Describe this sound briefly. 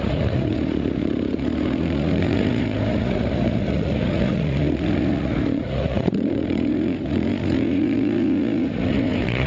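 Yamaha Warrior 350 ATV's single-cylinder four-stroke engine running hard under race load, its pitch rising and falling over and over with throttle and gear changes.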